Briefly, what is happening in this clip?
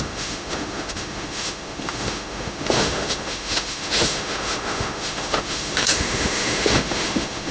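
Cloth rag wiping down a bicycle's suspension fork: faint, uneven rubbing and scuffing.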